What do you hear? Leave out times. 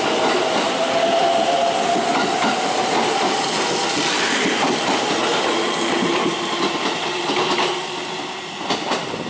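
Aichi Loop Railway 2000 series electric train pulling out: the traction motors whine, rising in pitch as it gathers speed, over the rumble and clacking of wheels on the rails. The noise fades steadily as the train draws away.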